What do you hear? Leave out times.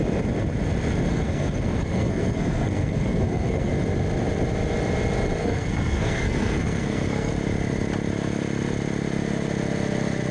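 1985 Honda CBX 750P's inline-four engine running at road speed under heavy wind rush on the microphone.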